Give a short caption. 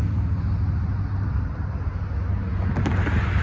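Cars passing over the grade crossing.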